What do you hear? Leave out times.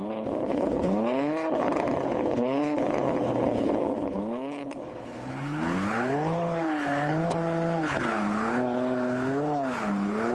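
BMW M3 G80's twin-turbo 3.0-litre S58 straight-six through a Milltek exhaust, revved hard up and down again and again with a few sharp cracks, while the rear tyres spin and smoke.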